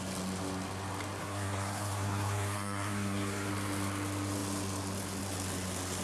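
Remote-controlled 36-volt electric lawn mower running as it drives over grass: a steady low motor hum under an even hiss.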